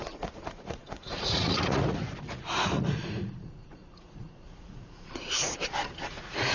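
A wooden lattice sliding door shut hard about one and a half seconds in, followed by a few softer knocks and scuffs.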